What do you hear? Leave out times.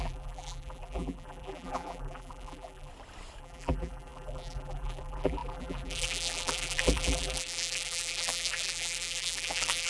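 A canoe being paddled.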